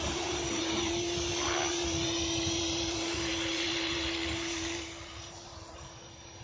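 Align T-Rex 500 electric RC helicopter flying low: a steady high whine from its brushless motor and gears under the whoosh of the rotor blades. Near the end, as it settles onto the grass, the sound drops off and the whine carries on more quietly.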